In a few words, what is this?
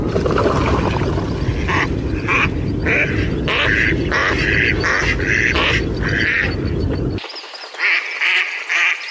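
duck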